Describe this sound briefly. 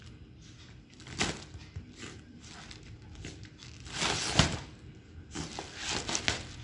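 Cardboard and paper packaging crinkling and rustling in irregular bursts as a cat bites and paws at it, with a few sharper scrunches.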